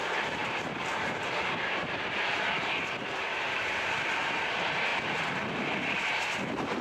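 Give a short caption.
Airbus A319 airliner's twin CFM56 turbofan engines running, a steady jet roar with a thin whine over it, as the aircraft lines up and rolls along the runway.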